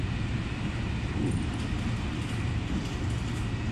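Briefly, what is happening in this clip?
Passenger train running at speed, heard from inside the carriage.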